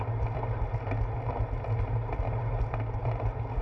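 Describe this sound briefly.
Bicycle rolling over a concrete sidewalk, heard through a handlebar-mounted camera: a steady loud rumble of tyre and road vibration with many small ticks and knocks from bumps and joints in the pavement.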